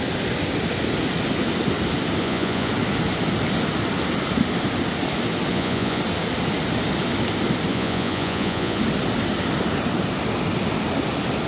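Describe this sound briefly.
Flooded river, muddy water rushing and churning over rocks in rapids with a steady, even rush. The river is swollen and rising after heavy storm rain.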